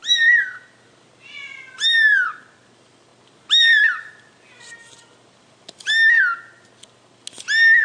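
A kitten mewing repeatedly: about six high, thin cries, each rising then falling and lasting about half a second, one every second or two.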